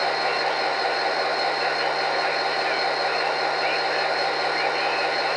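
Sound decoder of an HO-scale Athearn Genesis GP39-2 model locomotive playing a steady diesel idle through its small onboard speaker: an even hum with a hiss over it.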